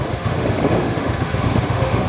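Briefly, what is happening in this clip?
A 2011 Harley-Davidson Electra Glide Ultra Limited's Twin Cam 103 V-twin idling through Vance & Hines exhaust, with a steady low pulse.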